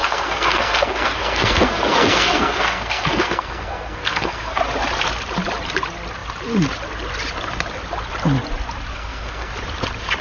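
Footsteps and rustling through grass and brush, with crackles of twigs and leaves and creek water running beneath.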